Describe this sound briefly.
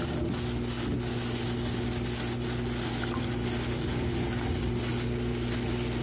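A plastic bag crinkling as small topi tambo (leren) tubers are tipped out of it into a stainless-steel pot of water, with irregular splashes and knocks as they tumble in. A steady low hum runs underneath.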